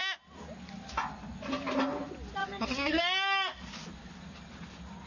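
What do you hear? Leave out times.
Goats bleating.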